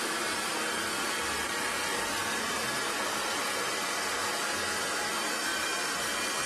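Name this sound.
chop saw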